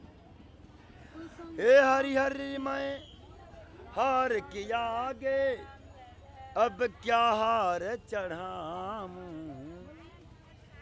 Laxman Jhula, Rishikesh, Uttarakhand, Inde - Rishikesh - Aveugle
Uttarakhand, India, 12 June